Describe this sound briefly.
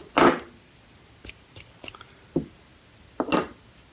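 Handling noise from a purpleheart wood fidget spinner and its ball bearing being pressed and set down on a work surface: a few scattered short clicks and scrapes.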